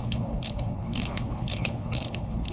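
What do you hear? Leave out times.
Vintage Elgin pocket watch being wound by hand at the crown: the winding ratchet gives quick, fine clicks in uneven runs, twist after twist, as the mainspring is wound.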